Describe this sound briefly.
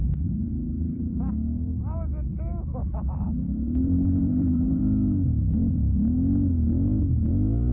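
Can-Am Renegade XMR 1000R ATV's V-twin engine revving up and down over and over as it works through brush.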